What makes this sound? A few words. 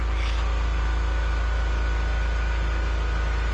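generator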